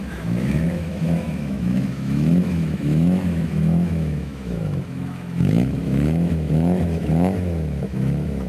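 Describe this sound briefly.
Ford Sierra saloon engine revving up and down over and over as the car slides and spins on snow.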